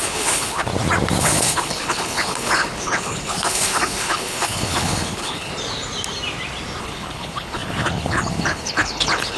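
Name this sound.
snoring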